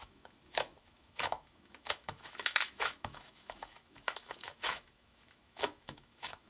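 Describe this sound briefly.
Butter slime made with Model Magic and Japanese Daiso clay being squeezed and kneaded between the hands, giving irregular sharp clicks and pops.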